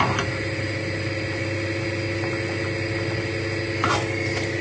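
Steady low hum with a hiss beneath it, and a spoon scraping briefly in a saucepan of melting butter just after the start and again about four seconds in.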